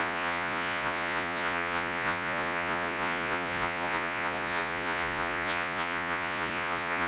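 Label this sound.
applause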